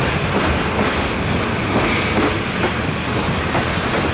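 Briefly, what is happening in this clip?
Freight train passing.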